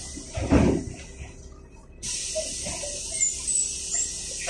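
Cabin noise of a LiAZ 5292.67 city bus on the move. A high hiss drops out briefly about two seconds in, and there are low thumps from the body going over bumps, about a second in and again near the end.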